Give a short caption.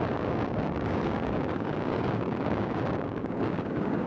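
Motorcycle pulling away from a stop and riding along a street, with heavy wind noise on the microphone over the engine.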